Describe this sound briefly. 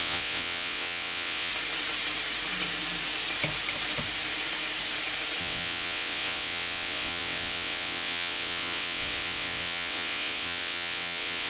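Meat frying in a pan: a steady sizzle, with a few sharp clicks.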